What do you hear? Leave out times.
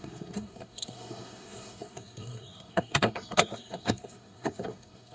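Hands working on a Škoda Felicia's steering-column ignition lock and switch box: irregular small clicks, knocks and rattles of metal and plastic parts and wiring connectors.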